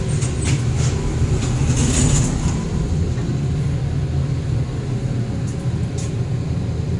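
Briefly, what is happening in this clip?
Steady low rumble inside a traction elevator car.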